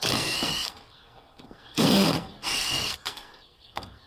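Cordless driver backing the screws out of corrugated tin roof sheets, in two bursts: a short one at the start and a longer, louder one about two seconds in, its whine rising in pitch during each.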